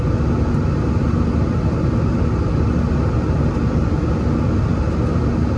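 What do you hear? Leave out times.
Steady cabin noise of an Airbus A320 in its climb, heard from a window seat over the wing: the drone of its CFM56 engines and the rush of air.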